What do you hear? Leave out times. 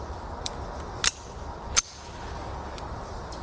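A few light metallic clicks.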